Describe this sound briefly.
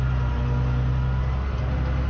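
Case tractor's diesel engine working under load while it pulls a tillage cultivator through the soil, heard from inside the cab.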